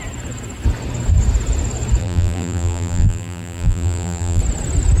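Wind buffeting the microphone in irregular low gusts, over a steady, high, rapidly pulsing insect trill.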